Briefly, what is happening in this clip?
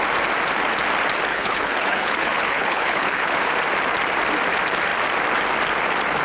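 Large theatre audience applauding steadily, a dense, even clapping that holds at the same level throughout.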